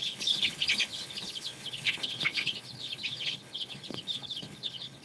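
A brooder full of young chicks peeping, many short, high chirps overlapping without a break.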